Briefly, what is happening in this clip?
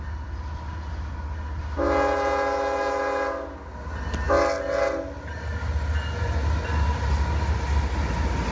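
Approaching CSX ES44AH diesel locomotive, its GE V12 diesel engine rumbling louder as it nears.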